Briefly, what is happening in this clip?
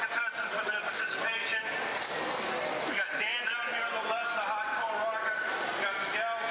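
A man's voice amplified through a handheld megaphone, over the chatter of a crowd.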